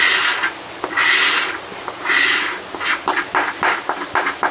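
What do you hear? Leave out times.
A coin scratching the coating off an instant lottery scratch ticket.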